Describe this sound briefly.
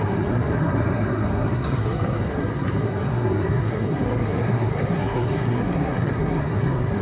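Steady low rumble of distant dockside and ship engine noise carried across the water.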